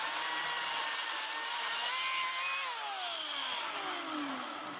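Echo 58-volt battery chainsaw cutting through a log: a steady electric motor whine with the chain chewing wood, rising slightly in pitch as it breaks through about two and a half seconds in, then falling in pitch as the motor winds down and the chain coasts to a stop.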